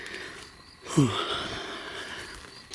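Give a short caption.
Rustling and handling noise in dry brush as a person moves to a downed deer.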